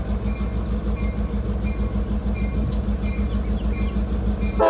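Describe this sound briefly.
Norfolk Southern EMD diesel locomotive approaching and passing.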